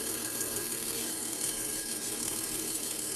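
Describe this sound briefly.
Diesel injection pump test bench driving a VE rotary injection pump: a steady mechanical whine with a strong high hiss, as fuel is pumped through the test nozzles into the measuring cylinders. The tone shifts a few times.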